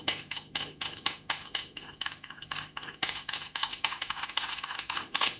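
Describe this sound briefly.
Small stainless-steel socket-head cap screws being unscrewed from a check valve's bolted cover, giving runs of rapid light metallic ticking and clinking.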